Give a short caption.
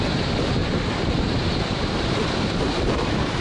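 Wind rushing over the microphone on a moving Econelo DTR electric scooter, with a faint motor whine rising in pitch as it speeds up. Late on, the scooter's turn-signal beeper starts.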